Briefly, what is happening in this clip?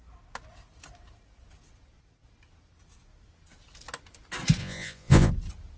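Irregular clicks, knocks and scrapes of a cordless jigsaw and its wooden saw table being handled and fitted together.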